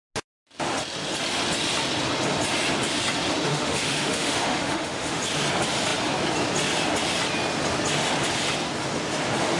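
Steady, dense mechanical noise of packaging machinery running on a factory floor (bag-packing machines and conveyors), cutting in abruptly about half a second in.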